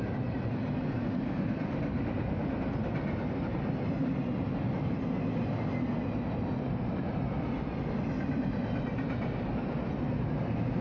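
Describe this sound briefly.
Double-stack intermodal container train rolling steadily past at close range: a continuous rumble and rattle of steel wheels on the rails and of the passing cars.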